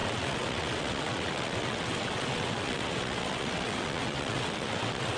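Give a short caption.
Waterfall pouring over rock ledges: a steady, unbroken rush of water.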